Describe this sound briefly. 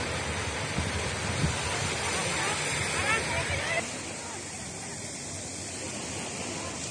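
Small sea waves breaking and washing up a sand beach.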